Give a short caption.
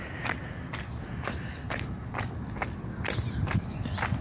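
Footsteps of the person filming, heard as irregular short clicks over faint outdoor background noise.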